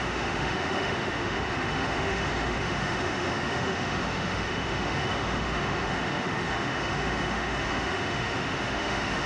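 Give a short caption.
Four jet engines of a Boeing 747 running steadily with a high whine as it rolls down the runway.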